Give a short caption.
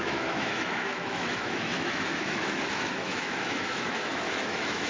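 F-35B fighter's jet engine running loud and steady as the jet hovers on its lift fan and vectored nozzle.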